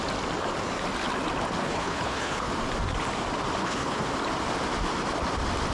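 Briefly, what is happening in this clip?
Rushing water from a river dam's spill, growing steadily louder as the kayak closes on it, with wind on the microphone and a few light knocks.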